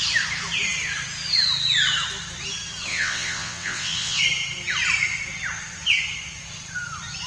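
Forest birds calling over and over, several overlapping: each call a sharp falling whistle, many levelling off into a short steady note, about one or two a second. A faint low hum runs underneath.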